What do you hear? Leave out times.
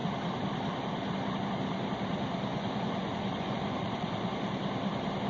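An engine idling steadily.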